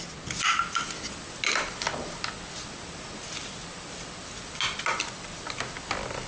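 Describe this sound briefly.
Large plastic Mega Bloks First Builders blocks clacking and clicking as they are handled and pressed together, in irregular sharp knocks, some in quick clusters.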